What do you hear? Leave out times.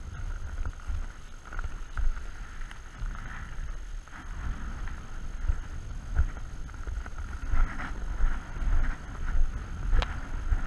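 Wind buffeting a body-worn camera's microphone in irregular low rumbling gusts, with footsteps crunching on snow-covered ice.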